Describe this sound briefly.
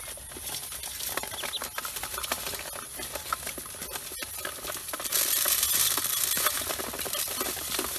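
A bowlful of ducklings peeping, with many short high cheeps over the patter and rustle of the birds shuffling in a metal basin.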